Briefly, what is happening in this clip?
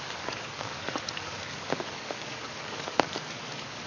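Heavy rain falling: a steady hiss with many scattered sharper drops ticking on surfaces.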